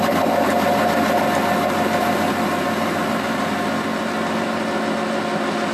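Boxford lathe running, taking a light facing cut across the end of a metal bar held in the chuck: a steady mechanical hum and hiss that slowly grows quieter, changing abruptly just before the end.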